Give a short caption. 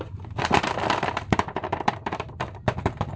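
Plastic blister tray and cardboard toy box crinkling and crackling as they are opened by hand, with many quick clicks and rustles.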